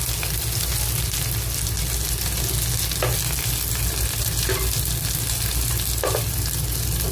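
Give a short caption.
Whole shrimp and sliced onion sizzling in oil in a nonstick frying pan, a steady hiss.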